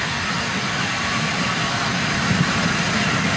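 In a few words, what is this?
steam train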